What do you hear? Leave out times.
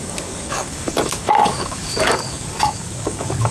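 Makita compound miter saw cutting pine boards.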